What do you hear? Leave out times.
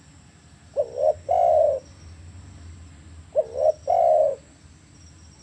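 Spotted dove cooing.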